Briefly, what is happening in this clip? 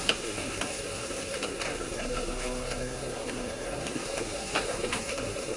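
Steel hand masher pounding pav bhaji vegetables in water on a hot flat griddle, with many short metallic clinks against the pan over a steady sizzle.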